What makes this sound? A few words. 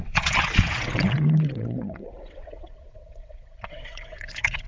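water splash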